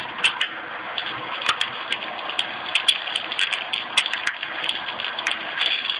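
Eggs and bacon sizzling in a steel frying pan, with frequent sharp pops of spitting fat, over the steady rushing hiss of a homemade copper-coil alcohol jet burner.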